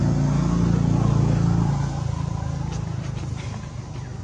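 A motor engine running steadily, loudest about a second in and then slowly fading, with a few faint ticks a little after the middle.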